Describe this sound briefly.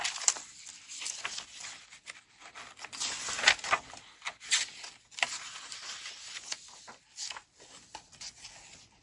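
Paper journal pages being turned and handled.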